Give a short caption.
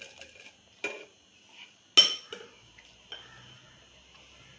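Metal spoon clinking against bowls and a stainless-steel puttu mould while chocolate chips are spooned in: a handful of sharp, separate clinks.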